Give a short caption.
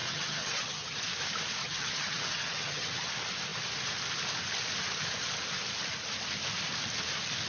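Churned water rushing and splashing alongside a moving boat's hull: a steady, dense hiss of spray and foam.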